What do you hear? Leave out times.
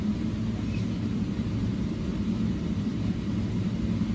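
Steady low rumble inside a Boeing 777 airliner's cabin as it stands at the gate.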